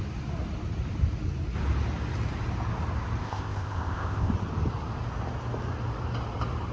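Steady low background rumble with a hiss above it; the hiss grows louder about one and a half seconds in, and its higher part drops away abruptly near the end.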